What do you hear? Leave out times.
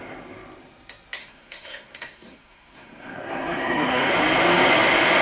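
A 1972 Weiler Matador lathe spindle turning a 4 mm twist drill at 400 rpm, drilling a bolt circle in a steel puck.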